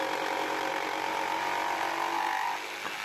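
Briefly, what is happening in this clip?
Mafell P1cc corded jigsaw cutting a curve through 45 mm H3 treated pine, a steady, dense buzz.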